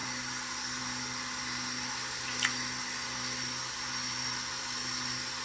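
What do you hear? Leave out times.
Easy CoreXY M350 3D printer running a single-layer test print: a steady fan whir and hiss with a low hum from the stepper motors as the print head moves.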